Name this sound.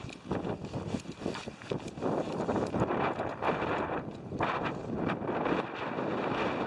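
level crossing bell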